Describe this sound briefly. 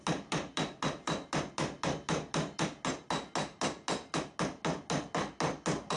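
Copper-faced mallet tapping an oil seal down into a tractor half-shaft bearing housing.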